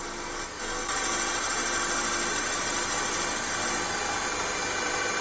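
Milling machine spindle running a 12 mm slot drill down into a cast iron piston blank, a steady machining whir with a few constant tones. The sound becomes louder and steadier about a second in.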